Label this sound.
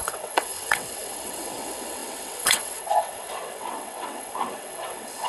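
lizard feeding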